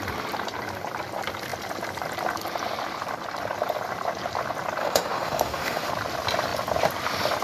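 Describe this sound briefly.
Hot oil bubbling and sizzling around a whole chicken deep-frying in a pot: a steady frying hiss.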